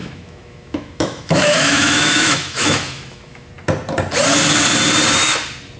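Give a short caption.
A cordless drill with a quarter-inch nut driver bit backs old screws out of a gas forge door.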